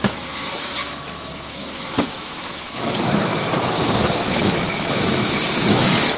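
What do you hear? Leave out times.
Cordless stick vacuum cleaner running, with a steady high motor whine, as it is pushed over floor mats and a rug.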